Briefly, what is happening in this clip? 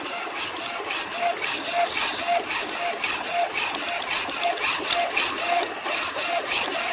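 Small UV flatbed printer running a print job on wooden golf tees: the printhead carriage shuttles over the bed with a steady mechanical whir and fine rapid ticking.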